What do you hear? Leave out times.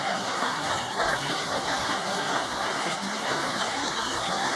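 Steady rushing of a fast-flowing muddy floodwater torrent surging down a street.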